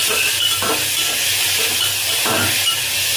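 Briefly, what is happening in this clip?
Onions and mushrooms sizzling in oil in an aluminium pressure cooker pan while a spoon stirs them, scraping and knocking against the pot several times at irregular intervals over a steady frying hiss.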